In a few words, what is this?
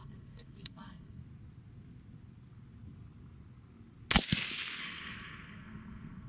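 rifle shot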